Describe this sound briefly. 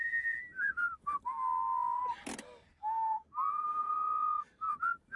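Whistling a slow tune, one clear note at a time, held notes stepping up and down.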